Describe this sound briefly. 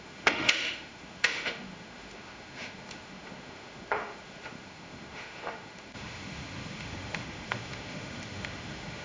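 Iron bake-oven door and tin baking pan clanking and scraping: a series of sharp, irregular metal knocks, some ringing briefly, as the pan goes into the oven and the door is worked and latched.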